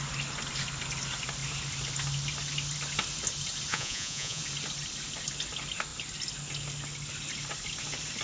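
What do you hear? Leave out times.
Engine oil dribbling and dripping from a hand-loosened oil filter as it is unscrewed.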